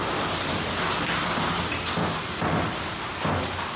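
Honey frame being uncapped with a capping scratcher: a faint scratching of wax cappings, with a few light knocks as the wooden frame is handled against the tub.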